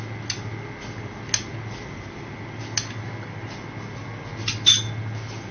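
A few light clicks and taps of a small glass of food colouring being handled over a biryani pot, with a faint ringing clink a little after four and a half seconds in, over a low steady hum.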